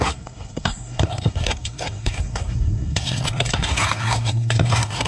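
Asphalt roof shingles being handled and pried with a steel flat bar: a scatter of light clicks, taps and scrapes as the shingle tabs are lifted, over a steady low hum.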